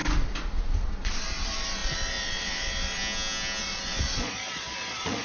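A few short knocks, then about a second and a half in an electric beard trimmer switches on and buzzes steadily against the face. The buzz cuts off abruptly at the end.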